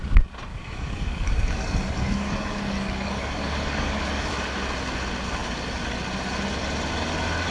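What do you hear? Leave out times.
Pinzgauer off-road truck driving on a dirt track, its engine and running gear getting quieter as it slows and stops.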